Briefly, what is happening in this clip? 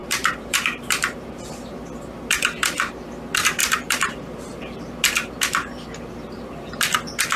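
Keys of a pink desktop calculator with round keycaps clicking as they are pressed. The presses come in short runs of two or three with pauses between them, well over a dozen in all.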